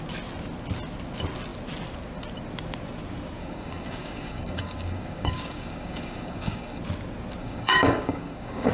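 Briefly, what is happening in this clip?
Warm water poured from a glass measuring cup onto dry tapioca pearls in a glass bowl, with two sharp ringing glass clinks.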